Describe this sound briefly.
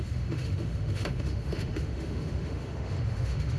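A vehicle engine idling with a steady low rumble. Three sharp metallic clicks from hand tools on the battery tray bolts sound over it.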